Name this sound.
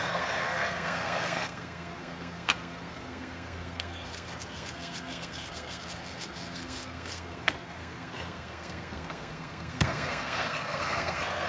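gas torch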